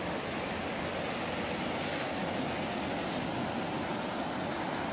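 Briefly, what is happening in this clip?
Ocean surf breaking and washing up the beach.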